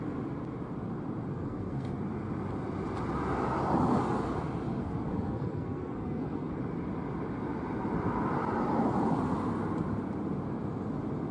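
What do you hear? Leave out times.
Road traffic noise.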